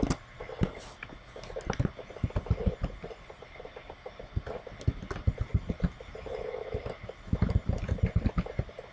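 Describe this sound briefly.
Computer keyboard being typed on.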